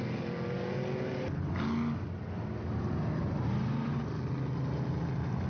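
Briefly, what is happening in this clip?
Several dirt-track race cars running laps together, their engines revving up and down so that the pitch rises and falls throughout.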